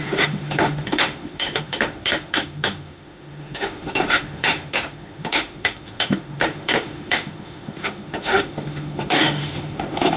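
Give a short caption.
Metal ladle stirring and scraping thick, nearly set rose apple jam in a metal pressure-cooker pan. It makes frequent irregular clicks and knocks of metal on metal.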